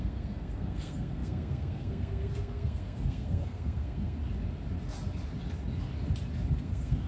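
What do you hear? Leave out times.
Argo Lawu passenger train running: a steady low rumble with a few faint clicks.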